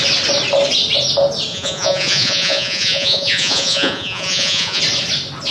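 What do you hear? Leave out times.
A flock of house sparrows chirping continuously, with many overlapping high chirps. The chirping thins out briefly a few times.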